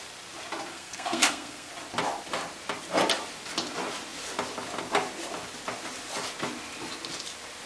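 Duct tape being pressed and smoothed down by hand over the holes of a steel fuel tank, crinkling and rustling in irregular crackles, the loudest about 1 and 3 seconds in.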